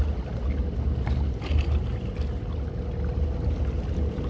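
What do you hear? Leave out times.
Passenger catamaran's engines running with a steady low rumble and a steady whine as the boat pulls away from the quay.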